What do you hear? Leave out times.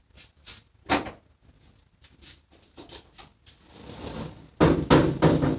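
Clanks and knocks from a slow-moving train carriage's metal fittings and couplings.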